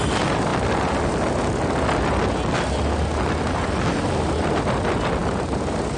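Loud wind buffeting the microphone over the rumble and road noise of a moving vehicle, steady throughout.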